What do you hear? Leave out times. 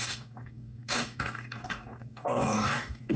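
A man's short throat and mouth noises.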